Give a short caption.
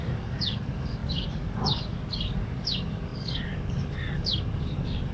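A small bird chirping over and over.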